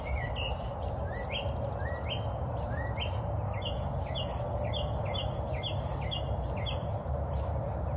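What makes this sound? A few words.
bird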